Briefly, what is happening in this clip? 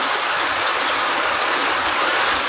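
Rain falling steadily: a continuous, even hiss.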